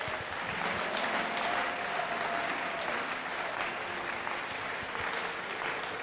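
Congregation and choir applauding, coming up quickly at the start and slowly dying away toward the end.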